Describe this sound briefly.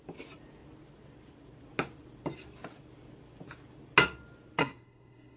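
Metal fork tapping and knocking against a ceramic mixing bowl while flour and water are worked into dumpling dough: about seven irregular sharp clicks.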